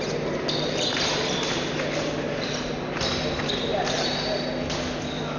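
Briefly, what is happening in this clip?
Men's épée bout on a metal piste: irregular stamps and knocks of fencers' footwork, with short high metallic rings of blades touching, over the steady chatter and hum of a large, echoing sports hall.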